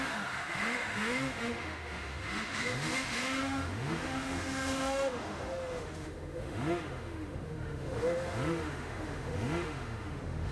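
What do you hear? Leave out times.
Snowmobile engine revving up and dropping back again and again, its pitch rising and falling in quick repeated swells over a steady low drone.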